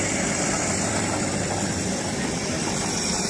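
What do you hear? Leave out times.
An engine running steadily under a broad hiss.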